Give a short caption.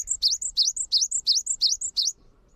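Cinereous tit (gelatik batu) singing.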